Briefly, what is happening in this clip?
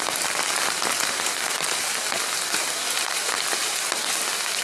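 Steady rain falling, with many separate drop hits close together.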